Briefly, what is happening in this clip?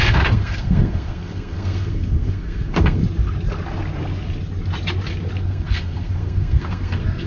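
Boat engine running with a steady low hum.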